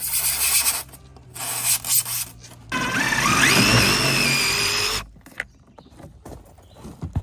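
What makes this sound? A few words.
drill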